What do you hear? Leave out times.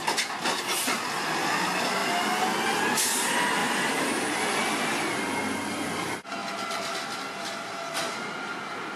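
Automated side-loader garbage truck's arm lifting and shaking a green-waste cart into its hopper, with dense rattling and knocking over the running engine.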